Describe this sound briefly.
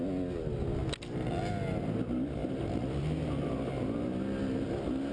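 Dirt bike engines running hard, their pitch rising and falling over and over with the throttle.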